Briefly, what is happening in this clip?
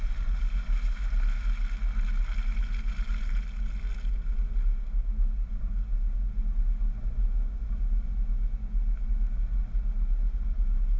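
Dodge Power Wagon pickup driving slowly along a muddy, slushy trail, heard from low on its side by the front wheel: a steady low rumble of engine and tyres.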